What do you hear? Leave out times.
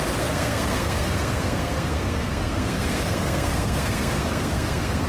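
Ocean surf: waves breaking and washing up the shore in a steady rush.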